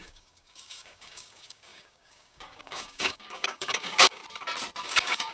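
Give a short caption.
Steel propane tanks knocking and scraping against an angle-iron rack as they are pushed into place.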